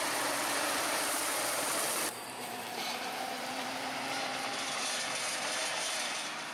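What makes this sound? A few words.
tractor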